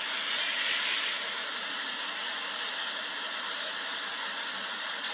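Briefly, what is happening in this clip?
Steady hissing background noise with a few faint steady tones in it, unchanged through the whole stretch.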